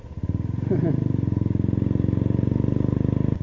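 Royal Enfield Bullet's single-cylinder engine heard from the saddle, picking up revs about half a second in and then pulling steadily with a rapid, even beat; it eases off just before the end.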